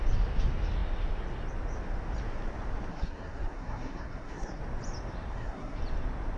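Steady low rumble and hiss of outdoor ambience, with a few faint, short bird chirps scattered through it.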